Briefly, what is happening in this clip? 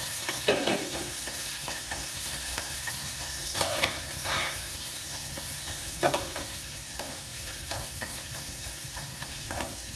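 Dried shrimp and garlic sizzling in oil in a metal pan, stirred with long chopsticks that scrape and clack against the pan several times.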